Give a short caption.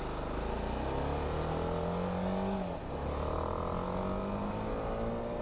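BMW G310 RR's single-cylinder engine accelerating.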